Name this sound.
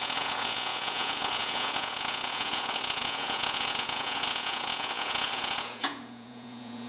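welder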